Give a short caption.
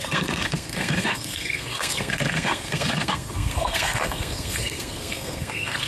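Hands scooping and splashing in shallow muddy water: irregular wet sloshes and slaps of mud and water, a few sharper than the rest.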